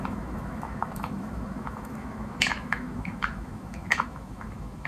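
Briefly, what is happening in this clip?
Long fingernails tapping and clicking on a small round plastic container.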